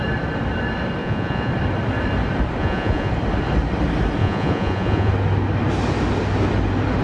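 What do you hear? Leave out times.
GO Transit bilevel commuter train pulling out and rolling past.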